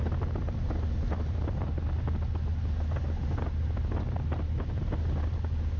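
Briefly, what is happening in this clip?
Steady drone of a single-engine light aircraft's engine and propeller heard inside the cabin in flight, mixed with heavy wind buffeting the microphone.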